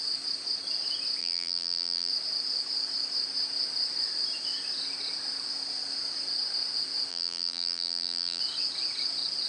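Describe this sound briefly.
Insects trilling in a dense, continuous chorus.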